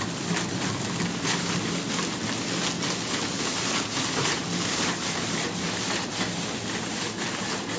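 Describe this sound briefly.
Steady whir and hum of the blower fan that keeps an inflatable T-rex costume blown up, with repeated light clicks and rattles from a shopping cart being pushed.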